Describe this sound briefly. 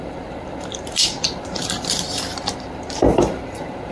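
Plastic zip-lock spice bag crinkling as a plastic measuring spoon scoops ground cumin from it and sprinkles it over chicken, with light scattered clicks.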